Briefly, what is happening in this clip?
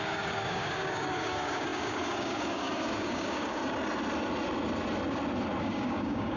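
Boeing 757-300 twin jet engines at takeoff power as the airliner climbs out, loud and continuous.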